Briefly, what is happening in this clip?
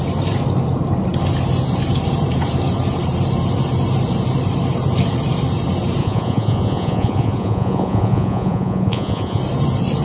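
Tap water running steadily into a kitchen sink while hands wash under the stream. The higher part of the hiss briefly drops out a few times.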